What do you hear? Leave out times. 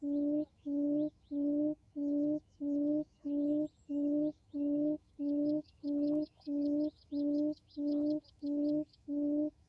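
Recorded quail call played through a phone's speaker as a lure beside a trap.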